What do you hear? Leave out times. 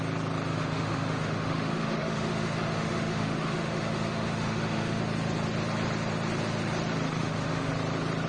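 Engine-driven multi-purpose chopper-shredder machine running steadily at a constant speed, with a loud, even hum and rushing noise.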